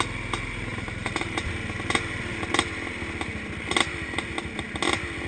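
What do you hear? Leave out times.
Several classic motocross bikes' engines running at a start gate, idling and being blipped.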